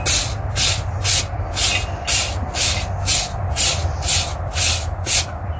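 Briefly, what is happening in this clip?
A steel wire brush scrubbed back and forth along a twisted steel bar on the anvil, brushing off forge scale.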